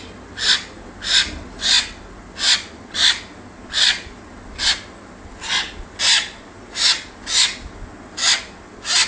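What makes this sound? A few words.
myna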